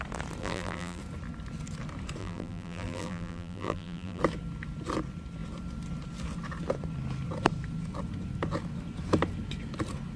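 Sulcata tortoises biting into raw carrot slices: faint, irregular crunching clicks, roughly one a second.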